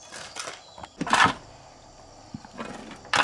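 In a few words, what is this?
hand tool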